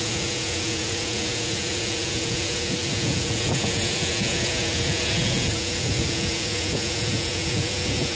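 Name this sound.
engine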